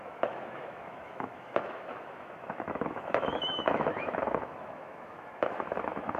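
Fireworks display going off: a continuous rumble of bursts, with sharp bangs roughly every second and a denser run of crackling about halfway through.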